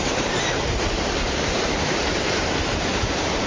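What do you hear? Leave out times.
Strong wind buffeting the microphone, a steady low rumble, over the wash of rough sea surf breaking on the shore.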